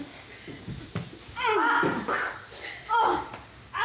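Boys' shouts and yelps during rough play-wrestling: two short loud outbursts about two and three seconds in, with a couple of dull thumps about a second in.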